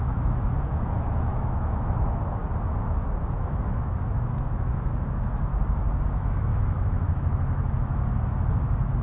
Berlioz, León Moderno, León, Gto., Mexico - Caminando por el Parque de la Mona.
Walking by Parque de la Mona.
I made this recording on december 13th, 2021, at 6:44 p.m.
I used a Tascam DR-05X with its built-in microphones and a Tascam WS-11 windshield.
Original Recording:
Type: Stereo
Esta grabación la hice el 13 de diciembre de 2021 a las 18:44 horas.
Guanajuato, México, 13 December 2021